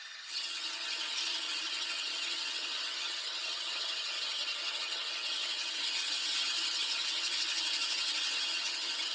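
Knurling texturing tool pressed into a yew handle spinning on a wood lathe, a steady loud noise that starts about half a second in, over the running lathe.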